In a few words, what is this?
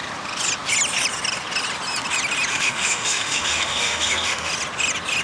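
woodpecker nestlings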